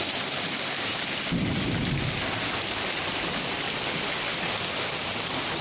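Heavy rain pouring steadily onto a wet concrete lane and plastic cans, with a brief low rumble about a second in.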